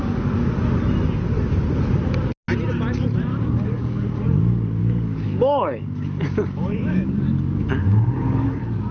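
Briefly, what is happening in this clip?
Several car engines idling and moving off at low speed, their pitch rising and falling as the cars pull away past, with people talking in the background.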